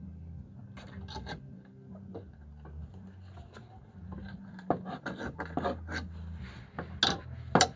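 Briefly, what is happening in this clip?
Chickens clucking.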